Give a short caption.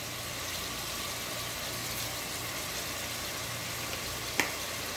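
A steady low mechanical hum with a hiss over it.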